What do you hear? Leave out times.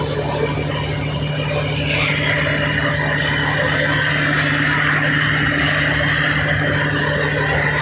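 Fishing boat's engine running steadily under the load of towing a disabled boat, with wake water rushing.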